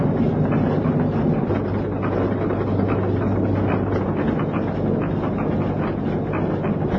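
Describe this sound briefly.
Grain mill machinery running: pulleys and drive shafts turning, with a dense steady clatter over a low hum.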